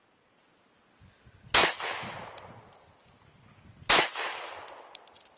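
Two pistol shots about two and a half seconds apart, each echoing off briefly, with light metallic pings after each shot.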